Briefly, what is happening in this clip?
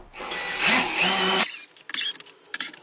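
Scattered knocks and handling clatter.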